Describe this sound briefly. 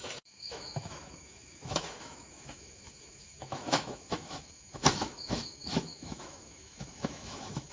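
Screw-top lid of a plastic can being closed by hand: a series of hollow plastic clicks and knocks.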